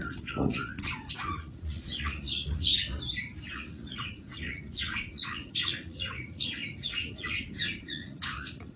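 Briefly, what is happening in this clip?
Small birds chirping over and over, faint.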